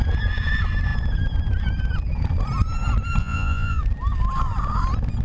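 Roller coaster riders screaming: two long, high, held screams, then shorter wavering ones near the end, over a constant low rush of wind on the microphone.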